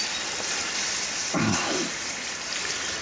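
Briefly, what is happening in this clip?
Potatoes frying in oil in a pan, a steady fine sizzle.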